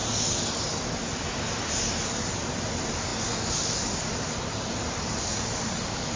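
Gravity-feed paint spray gun hissing as it sprays a blend coat of silver metallic basecoat, the air hiss swelling and easing slightly with each pass.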